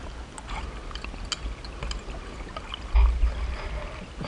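Underwater scuba breathing: a diver's exhaled bubbles gurgling and trickling, heard through a camera housing. Scattered sharp clicks throughout, and a loud low thump about three seconds in.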